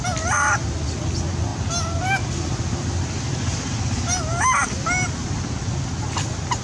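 Baby long-tailed macaque crying: short, wavering, high-pitched calls in small groups, loudest about half a second in and again about four and a half seconds in.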